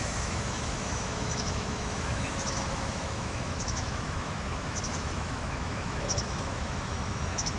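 Steady low wind rumble on the microphone, with a high, short chirp of a few quick pulses repeated about once a second.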